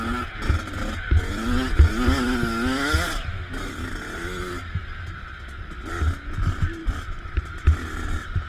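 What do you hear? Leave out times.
Motocross bike engine revving up and falling back again and again as it is ridden hard over a dirt track, heard from a helmet-mounted camera, with frequent low thumps from wind and bumps on the microphone.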